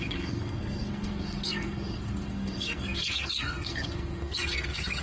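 Budgerigars chirping and chattering in short scattered calls, busiest a little past the middle, over a steady low hum.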